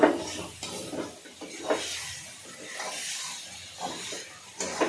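Spatula scraping and stirring chicken masala in a kadai over the gas flame, in irregular strokes over a steady sizzle, loudest in the first half-second. The masala is starting to stick to the pan.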